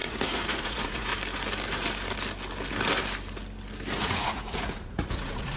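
Tissue paper rustling and crinkling as hands unfold it and fold it back inside a cardboard box, with a few louder rustles along the way.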